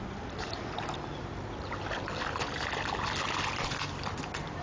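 A small child's shoes splashing and sloshing through a shallow rain puddle on pavement: a flurry of small splashes from about two seconds in, busiest a little past the middle and thinning out near the end.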